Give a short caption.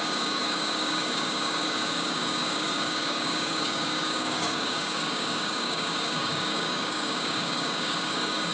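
CNC milling machine cutting an anti-roll bar top plate under flood coolant: the spindle and end mill run steadily, with several steady high tones over the hiss of coolant spraying onto the cut.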